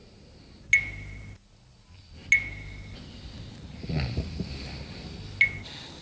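Sharp pings, each with a brief high ring, recurring about every one and a half seconds. A faint steady high-pitched hiss comes in midway.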